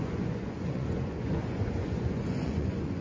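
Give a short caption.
Sea waves washing and breaking against a rocky shore, with wind on the microphone.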